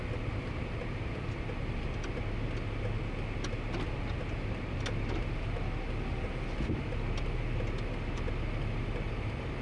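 Steady low outdoor rumble, with a few faint, sharp clicks scattered through the middle.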